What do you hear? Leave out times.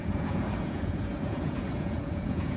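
Freight train cars rolling past: autoracks, hopper cars and tank cars on steel wheels, a steady rumble with the wheels clacking over the rails.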